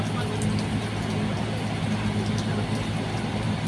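Steady low drone of a large ferry's diesel engines running as the Portlink III manoeuvres to berth, an even hum with no change in pitch.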